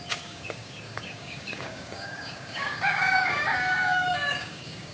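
A rooster crowing once, a single call of about a second and a half starting about three seconds in.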